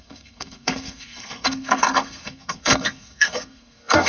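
Irregular clicks, taps and rubbing from gloved hands handling parts in an old car's engine bay, with one sharper knock near the end.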